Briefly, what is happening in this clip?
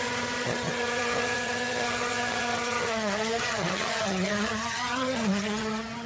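Rally1 cars' 1.6-litre turbocharged four-cylinder engines revving hard and pulling away, the note climbing and dropping with quick gear changes.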